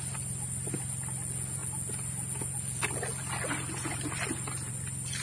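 Black plastic bucket dipped into a water-filled ditch to fetch water for mixing pesticide: irregular sloshing and gurgling about halfway through, then a louder splash near the end.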